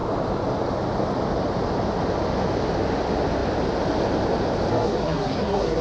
Neckarwestheim, Deutschland - LEHAR
Frachtschiff LEHAR auf dem Neckar - Talwärts
PCM-D50